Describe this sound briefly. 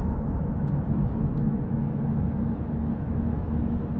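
Car driving along a road: steady engine and tyre noise with a low hum.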